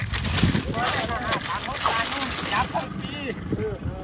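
People talking, the words not picked up by the transcript, with a crackling rustle over the first three seconds.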